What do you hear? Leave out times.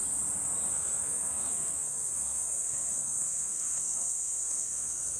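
A steady, high-pitched chorus of cicadas droning in the forest, with faint footsteps on the path beneath it.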